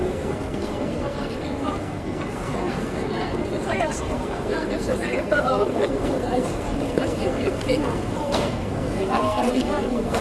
Maastricht, Pays-Bas - Commercial street
A walk in Maastricht. People walking quietly in the very commercial street of Maastricht. Bells ringing on Markt.
Maastricht, Netherlands, 20 October